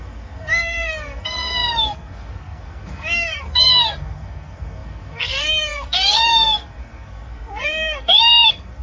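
A cat meowing over and over, each meow answered at once by a higher-pitched copy from a talking, dancing cactus toy that records and plays back what it hears. The calls come in pairs about every two seconds, over a faint low steady hum.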